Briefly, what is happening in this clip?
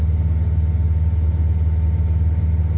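Single-engine light aircraft's engine and propeller running steadily in cruise, heard inside the cockpit as a loud, even drone with no change in pitch.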